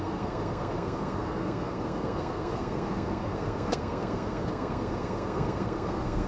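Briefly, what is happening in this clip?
Steady rush of blizzard wind and vehicle road noise while driving on snow-covered roads.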